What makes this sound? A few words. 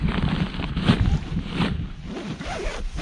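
zipper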